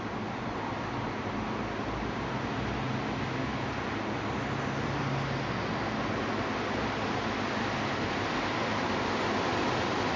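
Steady drone of idling buses: a low hum under a broad rushing noise, growing slightly louder in the second half.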